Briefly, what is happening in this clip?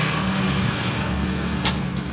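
Clicks and taps of a hand working the knobs and faders of an Ashley King 16 audio mixer.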